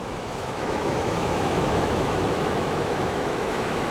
塘后道沙灘, Beigan Township - In the beach
Sound wave, In the beach
Zoom H6 +Rode NT4